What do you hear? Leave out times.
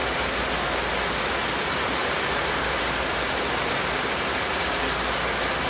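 Steady rushing air noise of an indoor shooting range's ventilation, with a low hum underneath.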